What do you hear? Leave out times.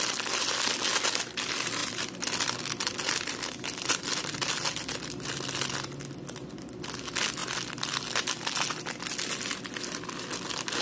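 Packaging being opened by hand, mostly a thin plastic parts bag crinkling and tearing, with small plastic bricks clicking against each other.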